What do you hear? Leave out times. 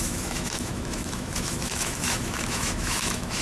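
Crinkling and rustling of packaging being handled: a pouch stuffed with crinkle paper is worked into a poly bubble mailer, with irregular sharp crackles now and then.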